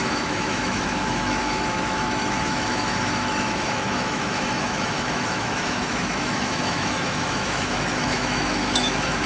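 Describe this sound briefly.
Machinery of a waste-oil vacuum distillation plant running steadily.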